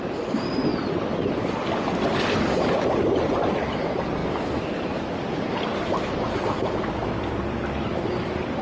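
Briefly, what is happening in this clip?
Water lapping and sloshing.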